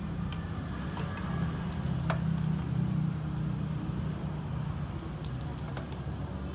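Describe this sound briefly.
Steady low hum with a few light clicks.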